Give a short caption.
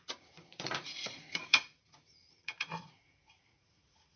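Oiled wheel glass cutter scoring a straight line across float glass along a straight edge.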